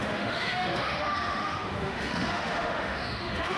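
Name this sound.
basketball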